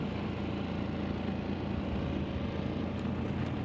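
Small vehicle engine running steadily at speed while being ridden across the ice, with rushing wind noise over it.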